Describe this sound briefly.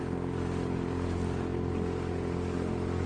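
Small Honda 2.3 four-stroke outboard motor running at a steady speed as the boat moves under way, an even engine hum that does not change.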